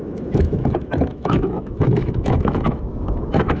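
Wind rumbling on the microphone, with a run of irregular knocks and clicks from gear being handled on a plastic fishing kayak.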